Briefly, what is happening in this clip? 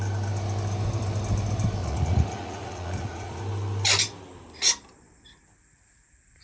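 Dehumidifier fan's 37-watt mains motor running off a variac with a steady electrical hum.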